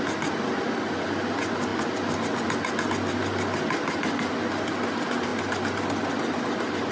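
Steady low hum and hiss of a small room's background noise, with a few faint light ticks about halfway through.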